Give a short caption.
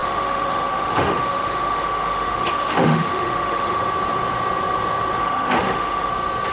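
Geared headstock of a Warner & Swasey No. 5 ram-type turret lathe running with a steady whine, with about ten short clunks as the speed and control levers are worked.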